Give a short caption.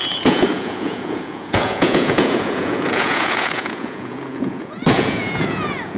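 Aerial fireworks display: a string of shell bursts going off one after another, with crackling between them.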